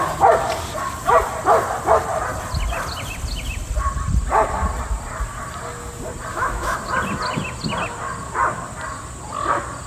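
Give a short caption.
Ten-week-old Pyredoodle puppies playing, giving many short yips and squeaks.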